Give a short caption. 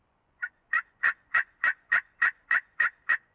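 Hen turkey yelps.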